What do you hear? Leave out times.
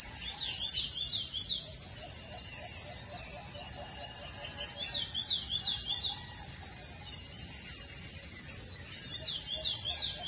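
Outdoor ambience of birds calling over a steady high-pitched insect drone.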